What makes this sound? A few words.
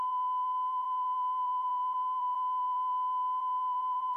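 test tone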